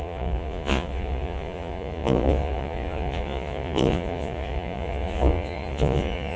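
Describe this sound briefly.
Passenger train running, heard from inside the carriage: a steady low rumble with sharp clicks of the wheels over rail joints.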